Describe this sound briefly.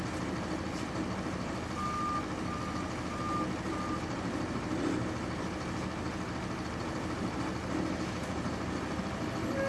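The Cummins ISC diesel engine of a 1999 NovaBus RTS transit bus, heard from on board, running steadily.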